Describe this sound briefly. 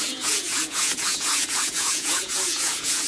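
A wide paintbrush scrubbing acrylic wash over a board.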